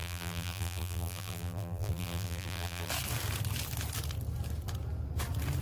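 Dry, crumbly concrete chunks crushed by hand: dense gritty crunching and crackling as the pieces break apart and grit and sand fall into a plastic basket, over a steady low rumble. The crackle briefly thins out about five seconds in.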